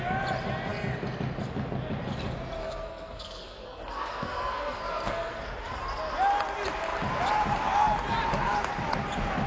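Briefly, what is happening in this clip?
Courtside sound of a basketball game in an arena hall: the ball dribbling, sneakers squeaking on the hardwood and voices in the hall.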